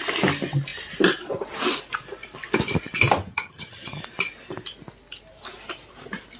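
Cutlery clinking against dishes as someone eats, an irregular run of sharp knocks.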